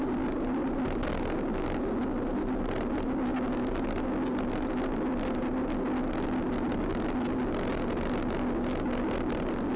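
Loud, steady wind and rolling noise on the microphone of a camera travelling on a moving bicycle, with a steady low hum and scattered faint clicks.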